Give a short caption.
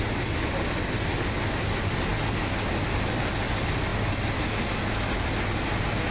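Plasser FRM-85F track formation rehabilitation machine at work: its engines and conveyors running in a steady, loud mechanical drone with a constant low hum.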